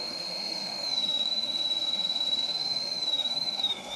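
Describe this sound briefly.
Glider's audio variometer giving a continuous high tone that wavers slightly in pitch, following the rate of climb or sink, over steady wind noise of the airflow past the cockpit.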